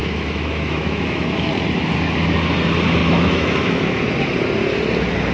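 A truck engine running steadily at low revs, with a low, even hum.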